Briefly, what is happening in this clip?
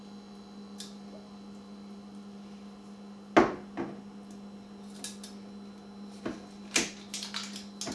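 Scattered clinks and knocks from a glass olive oil bottle and kitchen utensils being handled at the counter.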